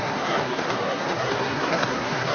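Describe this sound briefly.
Steady rain falling on a tin roof: a dense, even patter with no breaks.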